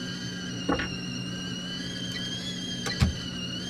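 Blue enamel stovetop kettle on a gas burner whistling steadily at the boil, a single high whistle that drifts slightly up and then down in pitch. Two brief knocks cut through it, one about a second in and a sharper one near the end.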